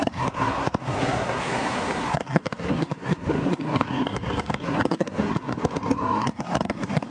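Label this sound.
fireworks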